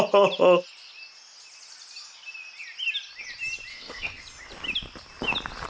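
Birds chirping in short, repeated calls, joined about five seconds in by the rustling and knocking of a hardcover picture book being handled as its cover is opened.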